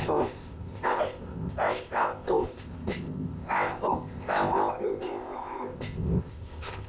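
A dog barking over and over in short, quick barks, which ease off about six and a half seconds in.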